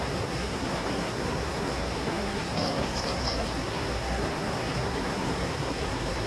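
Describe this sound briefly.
Waterfall rushing steadily.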